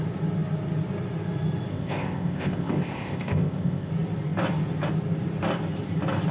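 Steel spoon stirring thin millet porridge in a stainless steel pot, scraping and knocking against the pot several times, mostly in the second half, over a steady low hum.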